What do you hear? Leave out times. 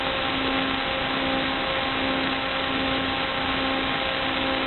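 Steady static hiss with a constant electrical hum of several fixed tones, the lowest one pulsing evenly, unchanged while the plane banks and turns: noise on the analog FPV video link's audio channel rather than the motor.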